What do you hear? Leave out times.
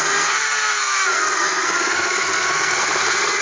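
ES Industries LCHS1454 54V cordless 14-inch chainsaw running at full speed and cutting a log.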